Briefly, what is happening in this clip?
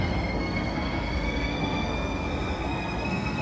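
ICE 4 electric high-speed train approaching on the through track: a steady rumble with a multi-tone electric whine from its traction drive that slowly rises in pitch.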